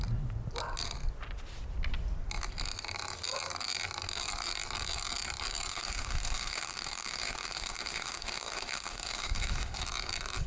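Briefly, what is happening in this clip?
Brace and bit boring into a slice of green ash log: the auger bit cuts and scrapes steadily as the brace is cranked round, with many small clicks and crackles of wood being cut.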